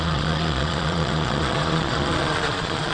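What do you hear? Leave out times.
Quadcopter drone's electric motors and propellers heard from its own onboard camera in flight: a steady buzzing hum whose pitch wavers slightly as it manoeuvres.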